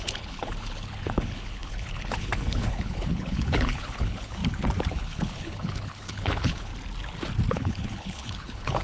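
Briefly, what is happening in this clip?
Boat engine idling low and steady while water slaps and splashes against the hull, with scattered knocks on the boat and wind buffeting the microphone.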